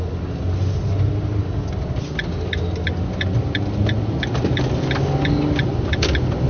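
Camper van driving, heard from inside the cab: a steady low engine and road rumble. From about two seconds in, the turn signal ticks about three times a second for roughly four seconds.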